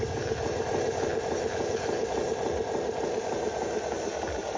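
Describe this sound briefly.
Radio-controlled model Hino semi-truck's electric drive motor and gearbox running steadily as it crawls over grass, a busy gear whirr with a thin whine that drifts up and down with speed.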